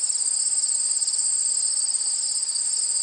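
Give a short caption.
Chorus of crickets trilling, a steady, high-pitched and unbroken insect drone.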